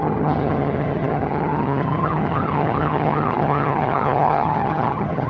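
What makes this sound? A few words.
siren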